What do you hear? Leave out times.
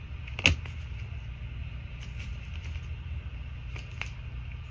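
Tarot cards being shuffled by hand.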